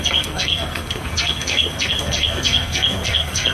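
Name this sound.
guinea pig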